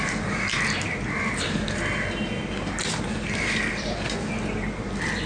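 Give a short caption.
Close-up eating sounds: fingers mixing rice and fish curry on a steel plate and chewing with frequent mouth clicks.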